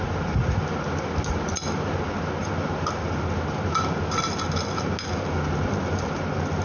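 Thin gold-plated metal chains clinking and jangling as they are handled and laid down, with a few light clicks about one and a half seconds in and a busier cluster around three and a half to four and a half seconds in.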